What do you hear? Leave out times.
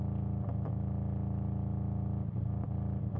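2005 Subaru WRX's turbocharged flat-four heard at the tailpipe through a catless 3-inch downpipe and cat-back exhaust, running at a steady cruise: a steady, deep exhaust drone that holds nearly the same pitch throughout.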